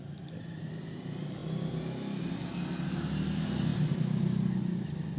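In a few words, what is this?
road traffic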